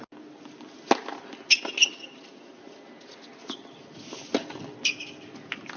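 Tennis rally on a hard court: the ball struck by racket about a second in and again after four and a half seconds, each a sharp pop, with short high squeaks of tennis shoes on the court surface after each hit.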